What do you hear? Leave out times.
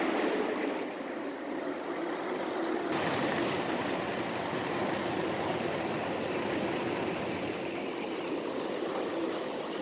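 A 7½-inch-gauge ride-on miniature train running along its track: the steady running noise of the cars' wheels on the rails.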